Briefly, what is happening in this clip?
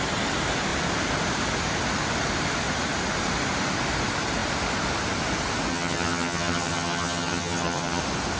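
Looking Glass Falls in high flow after rain: a steady, unbroken rush of a large waterfall plunging into its pool.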